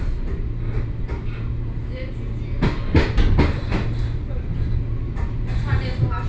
Western Line, Taiwan - Tze-Chiang Train
Zhongli Station to Taoyuan Station, Zoom H4n+ Soundman OKM II